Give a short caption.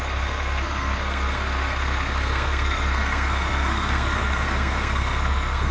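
DAF CF75.310's 310 bhp turbo-diesel six-cylinder engine idling steadily with a low hum.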